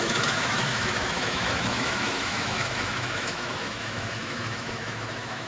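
American Flyer electric toy steam locomotive and cars running on metal track: a steady whir and rumble of motor and wheels, loudest about half a second in, then slowly fading as the train moves off.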